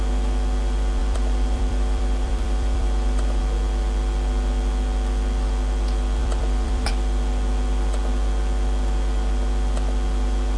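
Steady electrical mains hum picked up by the recording microphone, with a stack of fainter steady hum tones above it. About six faint, sharp computer-mouse clicks come at irregular intervals.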